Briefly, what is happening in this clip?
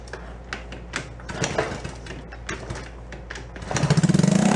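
Small single-cylinder four-stroke engine of an old Honda 50 mini bike being kick-started.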